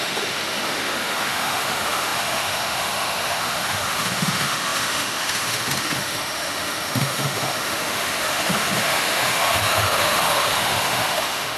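OO gauge model trains running on a layout: a steady rushing of wheels on track with a faint high motor whine and a few soft knocks. It grows louder about nine and a half seconds in, as a train passes close.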